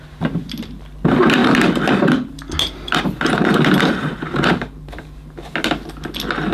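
Automatic cord rewind of a 1980s Hoover Sensotronic System 3 vacuum cleaner reeling the mains cable back into the machine, rattling and clicking in several spurts as the cable is drawn in.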